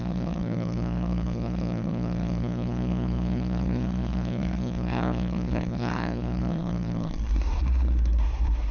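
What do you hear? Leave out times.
An old vehicle's engine, heard from inside the cab, runs at a steady speed.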